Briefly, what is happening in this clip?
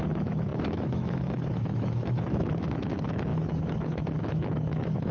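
KTM 1290 Super Adventure's V-twin engine running at a steady road cruise, its pitch shifting a little now and then, under heavy wind noise on the microphone.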